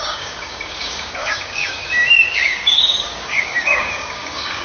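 Wild birds chirping and singing: short high whistled notes and chirps, busiest in a cluster about two to four seconds in.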